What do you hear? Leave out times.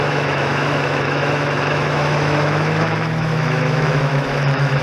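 Yuneec Typhoon G quadcopter's electric motors and propellers humming steadily close to the microphone, the pitch stepping up and down several times as the drone changes speed.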